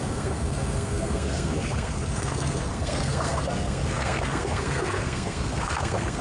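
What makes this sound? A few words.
water splashing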